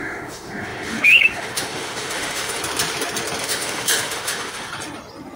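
Bulbul nest sounds: one short, sharp chirp about a second in, then a few seconds of soft rustling hiss with faint ticks as the parent feeds its chicks.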